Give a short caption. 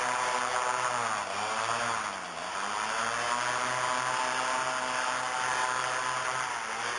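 Paramotor engine and propeller running up to full power for a takeoff.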